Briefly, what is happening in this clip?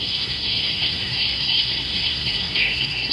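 Wild birds calling over a steady, high-pitched insect drone.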